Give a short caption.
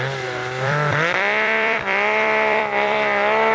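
Snowmobile engine running hard at high revs.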